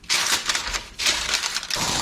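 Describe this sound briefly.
Baking paper rustling and crinkling as it is handled and spread over a baking tray.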